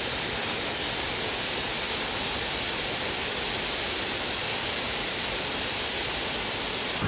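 Water of the Trevi Fountain cascading over its rocks into the basin, a steady even rushing. Near the end it gives way abruptly to a louder, steady low hum.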